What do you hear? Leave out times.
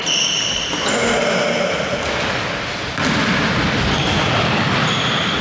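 Basketball game in a large gymnasium: the ball bouncing on the hardwood court, sneakers squeaking and players calling out to each other.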